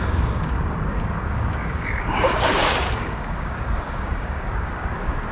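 A hooked channel catfish splashing at the surface of the creek, one short splash about two and a half seconds in, over a steady low rumble.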